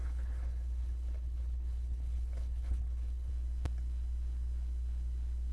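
Steady low electrical hum on the recording, with one sharp click about three and a half seconds in.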